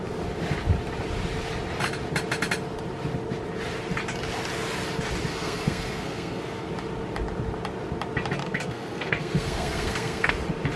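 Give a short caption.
A clothes iron pushed back and forth over dry, crumpled cotton muslin: soft recurring swishes of the soleplate sliding on the cloth, with a few light clicks, over a steady background hum.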